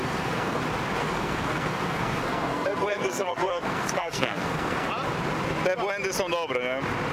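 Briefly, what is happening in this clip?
Inside the cabin of a BMW M3 on the move: the V8 engine and tyre and road noise run steadily at a constant level.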